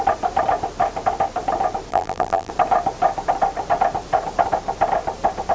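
Fast, even ritual percussion, about six strokes a second, each stroke sounding over a steady ringing tone.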